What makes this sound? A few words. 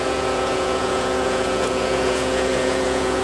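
excavator engine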